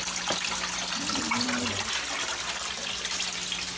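Pump-circulated pond water splashing and trickling steadily, with a steady low hum underneath.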